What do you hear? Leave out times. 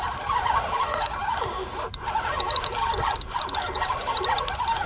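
Spinning reel being cranked against a hooked fish on a bent rod, its gears and bail giving a continuous irregular ticking and whirring.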